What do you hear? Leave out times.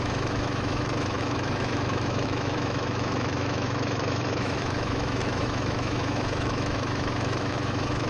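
A steady, unchanging mechanical drone: a low hum under a wash of hiss, with no breaks or rhythm.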